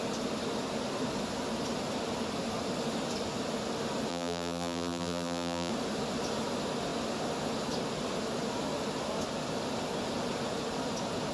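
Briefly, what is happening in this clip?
Tissue-roll packaging line running: a steady machine hum and hiss from the conveyor and the film-wrapping machine.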